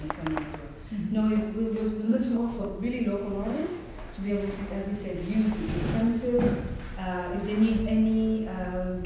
Helios Theater, Hamm, Germany - What do you know about Rwanda…
After-performance talk by the team of Ishyo Art Centre Kigali. Carole Karemera and her team of actors had come to Hamm for a week as guests of the Helios Children Theatre and the “hellwach” (bright-awake) 6th International Theatre Festival for young audiences.
With Carole Karemera, Michael Sengazi and Solange Umhire (Ishyo Art Centre), moderated by Birte Werner of the “Bundesakademie fur Kulturelle Bildung” (academy of cultural education); introduced by Michael Lurse (Helios Theater).
The entire talk is archived here:
19 June, ~18:00